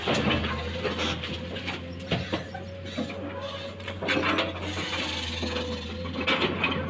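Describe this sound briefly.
Komatsu crawler excavator working: a steady diesel engine hum, with irregular knocks, clanks and rattling of soil and stones from the bucket through the first two thirds.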